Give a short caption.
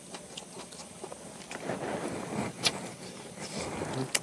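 People eating rice and fish by hand: many small clicks and taps of food being picked up and chewed, over a steady low background noise.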